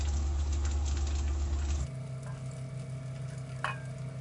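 A spoon pouring warm sugar syrup over a crisp, porous ghewar: faint pattering and light clicks of the steel spoon, over a steady low hum that shifts in pitch about two seconds in.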